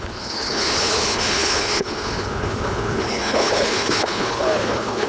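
Honeybees humming over an open hive frame, with two stretches of hissing as an Apisolis vapor smoker puffs vapor onto them. Two sharp clicks come about two and four seconds in.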